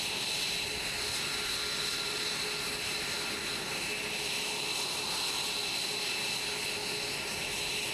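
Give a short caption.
F-22A Raptor jet engines idling: a steady whine with several held tones over a constant rush of noise.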